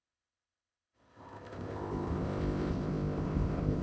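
Silence for about a second, then a Yamaha XT660Z Ténéré's single-cylinder four-stroke engine running under way on a sandy dirt track. The sound fades in over about a second and then holds steady and loud.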